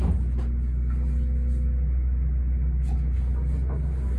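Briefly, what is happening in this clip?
A steady low hum, with a few light knocks and rustles from a carbon fork's steerer tube being handled and wiped out with a paper towel.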